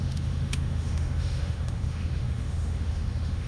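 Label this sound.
bird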